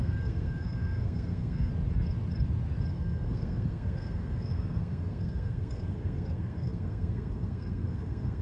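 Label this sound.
cricket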